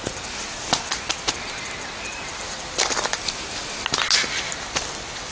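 Footsteps crunching on a gravel track, in a few irregular clusters of sharp crunches with quiet between them; the sharpest crunch comes a little past the middle.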